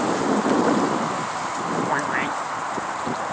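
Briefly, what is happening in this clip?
Steady outdoor wind noise on the microphone.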